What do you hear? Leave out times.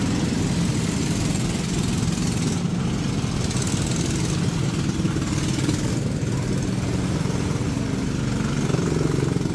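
Small petrol go-kart engines running steadily as the karts circle the track.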